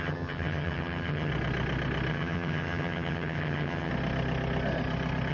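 John Deere compact tractor's diesel engine running steadily, its note changing about half a second in.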